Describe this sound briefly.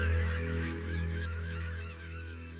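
A flock of birds calling, many short overlapping cries, over a low steady held tone. The whole sound fades out steadily.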